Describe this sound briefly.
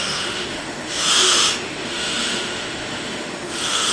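A person breathing close to the microphone.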